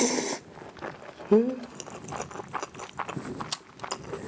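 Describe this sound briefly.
Close-miked eating sounds: spicy kimchi fettuccine being slurped up in several loud sucks and chewed wetly, with many small smacks and clicks of the mouth.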